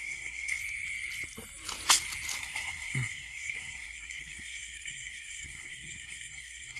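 Night insects trilling in one steady high tone that breaks off briefly about one and a half seconds in, with a sharp click just after two seconds and a short low thump a second later.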